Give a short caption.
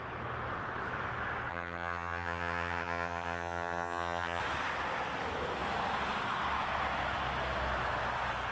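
Jet airliner engines running loud at close range on the runway, a steady roar that swells and fades.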